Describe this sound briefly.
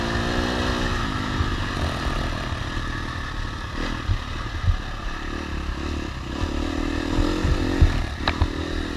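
Dirt bike engine revving up and down over and over as it is ridden hard along a rough trail, with many sharp knocks and clatter from bumps throughout.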